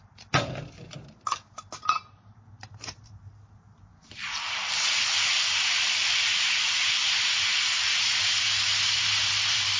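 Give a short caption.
Hot cast aluminium quenched in a bucket of water.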